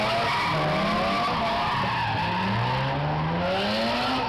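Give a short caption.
Two drift cars, a Mazda RX-7 and a Nissan Silvia S15, drifting in tandem: engines revving up and down over and over as the drivers work the throttle, over continuous tyre squeal and skidding.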